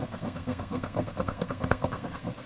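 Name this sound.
paper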